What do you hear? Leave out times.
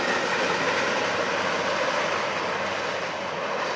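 Freight train cars rolling past with steady wheel clatter on the rails.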